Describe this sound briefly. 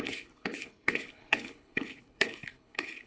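Spoon scraping and tapping batter out of a mixing bowl into a glass baking dish.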